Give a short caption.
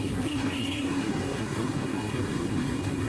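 Manitou TLB 844S backhoe loader's diesel engine running steadily as the backhoe arm works.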